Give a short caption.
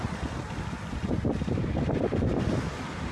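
Road racing bicycles passing in a stream with the whoosh of their tyres, while wind buffets the microphone in repeated low thumps.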